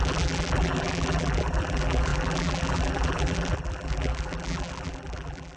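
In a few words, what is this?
wind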